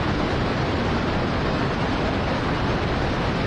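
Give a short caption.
River white water rushing steadily, an even noise that holds at the same level throughout.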